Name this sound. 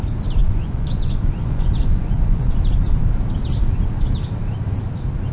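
bird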